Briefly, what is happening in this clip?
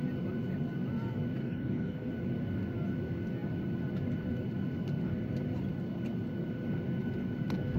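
Jet airliner cabin noise while taxiing after landing.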